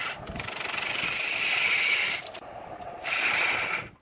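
A hand-held turning tool cutting into a large log spinning on a wood lathe, a loud rasping scrape as shavings fly off. It comes in three passes with short breaks between them and stops about four seconds in.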